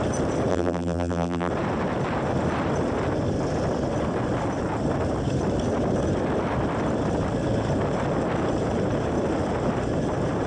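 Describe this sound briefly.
Motorcycle being ridden: steady, loud engine and wind noise with a continuous rapid rattling clatter.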